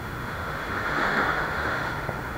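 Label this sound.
sea waves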